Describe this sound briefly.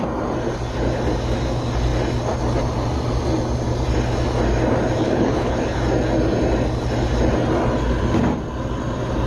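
Steady hiss and rush of a brazing torch flame held on a brazed copper-to-valve joint, heating it to melt the solder free, with a steady low hum underneath.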